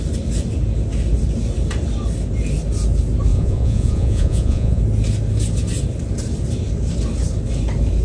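Cotton patch rubbing and wiping along a stainless steel pistol slide, with light scattered clicks and taps as the metal is handled. A steady low hum runs underneath.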